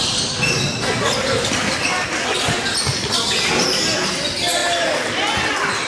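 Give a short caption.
Basketballs bouncing on a gym floor among indistinct voices of players and onlookers, echoing in a large gym.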